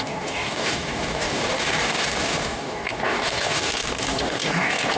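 Close-up chewing of a sourdough sandwich: many quick wet clicks and smacks of the mouth, coming thicker near the end.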